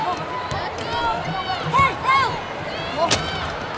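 Court sounds of a wheelchair basketball game: short high squeaks on the hardwood floor and a single sharp knock a little past three seconds in.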